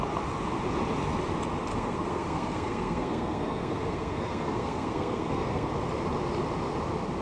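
Steady rush of ocean surf and wind at a rocky shoreline, an even noise that holds at one level throughout.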